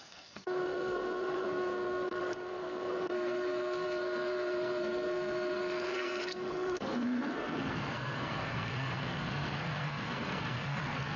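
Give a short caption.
Metal lathe running steadily while a boring tool cuts out the bore of a 2-inch metal suspension boss to take a bearing. The machine's hum changes abruptly a few times.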